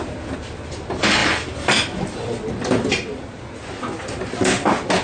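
Hard objects being handled, giving a few scattered clicks and knocks, then a quick run of four sharper knocks near the end, the first of them the loudest.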